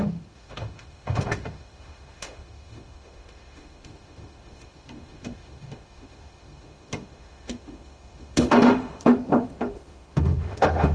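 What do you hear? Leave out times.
Heavy-duty DeWalt ratchet tie-down straps being worked to hold an ATV down in a pickup bed.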